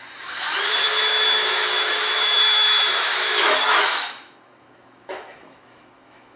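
Cordless drill running steadily for about three and a half seconds with a high whine, drilling a rivet hole through an aluminium wing rib and spar. A short click follows about a second after it stops.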